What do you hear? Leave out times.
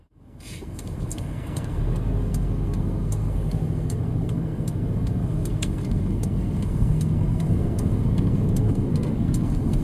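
A 2002 Subaru Legacy Blitzen's flat-four boxer engine heard inside the cabin, running low at a standstill.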